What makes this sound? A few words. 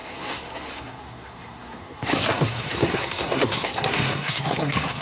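water lapping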